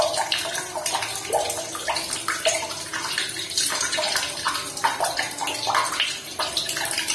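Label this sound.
running water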